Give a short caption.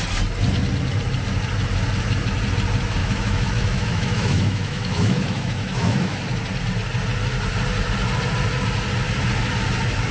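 Pontiac GTO V8 being started.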